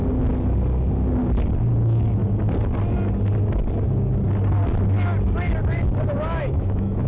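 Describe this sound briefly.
Powerboat engine running loud and steady while the boat is underway, with indistinct voices over the drone.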